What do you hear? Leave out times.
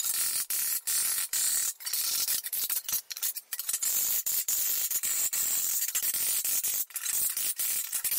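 Angle grinder with a coarse flap wheel grinding a hollow into wet, freshly cut log wood. The loud, rough grinding noise breaks off briefly again and again.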